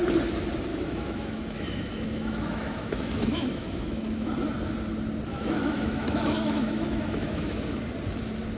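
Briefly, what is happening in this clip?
Boxing sparring heard in a large echoing hall: a steady low rumble and hum throughout, with a few dull thuds of gloves and footwork on the ring canvas and faint voices.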